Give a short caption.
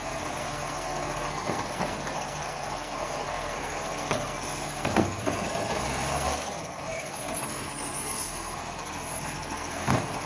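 Side-loading garbage truck at work.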